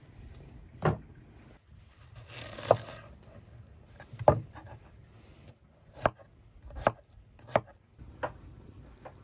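A hammered-blade kitchen knife cutting through a peeled red onion and knocking on a wooden cutting board. Three single cuts come a couple of seconds apart, then about halfway through the strokes settle into a steady slicing rhythm of roughly one knock every three-quarters of a second.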